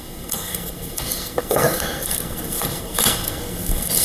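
Small sharp clicks and taps of a Phillips screwdriver on the metal hard-drive bracket screws inside a laptop's drive bay, about five separate ticks spread out, with a brief scrape about two seconds in.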